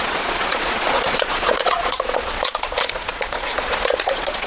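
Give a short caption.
A small knife blade scraping and clicking against a thin aluminium drink can as the can is turned, cutting and scraping its rim to make a cup. It gives many irregular sharp clicks and scratches.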